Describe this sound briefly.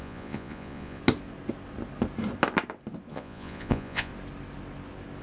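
Plastic case of a cordless-tool battery pack being split apart and handled on a workbench: a series of sharp clicks and knocks, irregularly spaced, over a steady low hum.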